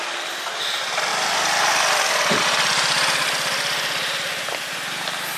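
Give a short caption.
A taxi driving past at low speed.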